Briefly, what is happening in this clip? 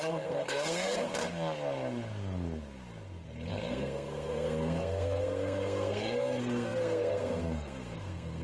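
Skoda Felicia pickup's engine heard at the tailpipe of a homemade exhaust with no rear muffler.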